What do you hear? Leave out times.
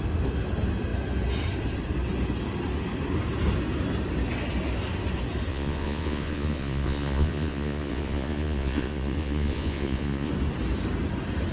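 CSX mixed freight train rolling past.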